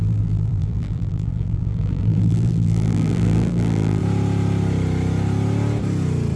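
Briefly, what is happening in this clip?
1969 Camaro's 307 small-block Chevy V8 under throttle, heard from inside the cabin.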